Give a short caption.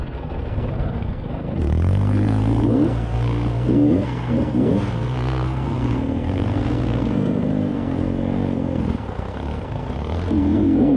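KTM 300 EXC TPI two-stroke enduro motorcycle engine being ridden hard on a rough trail.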